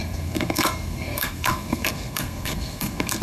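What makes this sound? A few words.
slime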